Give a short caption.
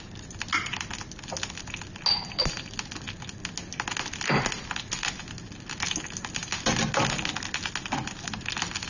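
Mustard seeds popping in hot oil in an iron kadai: many irregular sharp pops over a faint frying sizzle, the stage at which the tempering oil is hot enough for the seeds to burst.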